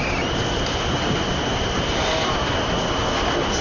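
Steady hiss of a courtroom's audio feed with a thin, high electrical whine that steps up slightly in pitch about half a second in, and a few faint clicks.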